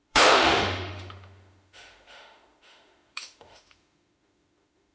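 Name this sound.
pistol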